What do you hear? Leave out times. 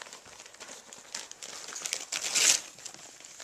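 Small dogs tearing and crumpling wrapping paper, an irregular run of crinkling rustles and rips.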